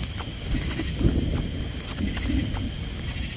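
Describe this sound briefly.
Night insects chirring steadily in a high, finely pulsing trill. Under them runs a low rumble that swells a few times.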